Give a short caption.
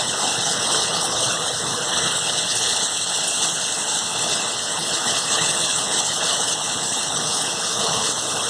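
Chicken drumsticks and onions sizzling in oil in a frying pan over medium heat, a steady hiss.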